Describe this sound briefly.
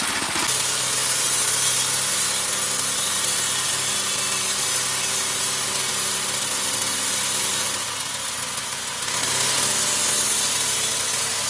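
Small engine of a portable horizontal bandsaw sawmill running steadily under load as the band blade cuts through a teak log.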